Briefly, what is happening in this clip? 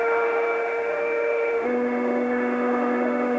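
Electric organ holding slow sustained chords in a lo-fi live recording, with no drums.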